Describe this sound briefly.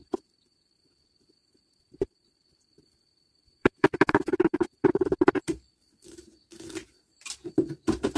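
A kitchen knife chopping an onion on a wooden cutting board, in quick runs of strokes with pauses between. Later, butter in a hot non-stick frying pan hisses softly.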